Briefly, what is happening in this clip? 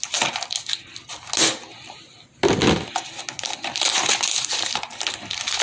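A pink toy packaging wrapper crinkling and tearing as it is pulled open by hand, in long crackly stretches with short pauses.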